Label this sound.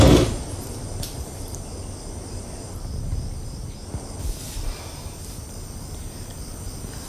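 pouring water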